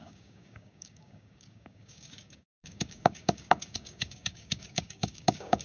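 Banana flower being crushed by hand on a grinding stone: a quick, even run of sharp stone-on-stone knocks, about four a second, starting about two and a half seconds in.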